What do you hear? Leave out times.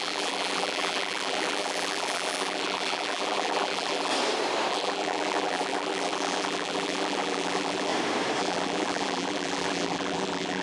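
An R142 New York City subway express train running through the station without stopping: a steady loud rush of steel wheels on rail.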